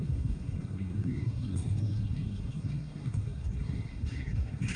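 Outdoor ambience: a low rumble of wind on the microphone with a few faint bird chirps. Near the end there is a brief, rapid rasping sound.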